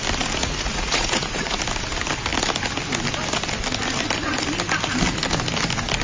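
Light rain pattering as a faint, irregular stream of small drop ticks.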